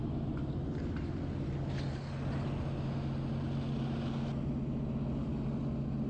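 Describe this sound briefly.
Steady low drone of a fishing trawler's engine and deck machinery.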